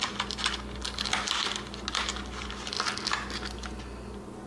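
Light, sharp plastic clicks and taps from a pack of press-on nails being handled, coming at irregular moments and dying away about three and a half seconds in.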